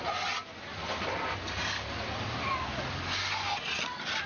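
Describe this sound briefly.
Voices of people talking amid outdoor street noise, with short scrapes and knocks throughout, consistent with metal shovels working sand.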